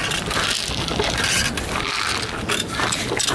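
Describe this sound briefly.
Goats jostling at a wooden and wire-mesh fence during hand-feeding: an irregular run of clicks, knocks and rustles from hooves, heads and the rattling wire, over a low rumble.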